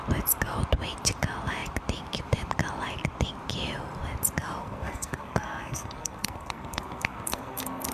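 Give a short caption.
A woman whispering right into a close microphone, ASMR-style, with frequent sharp mouth clicks and lip smacks.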